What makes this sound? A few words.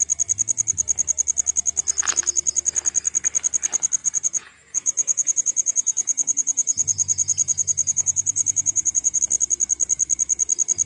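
cricket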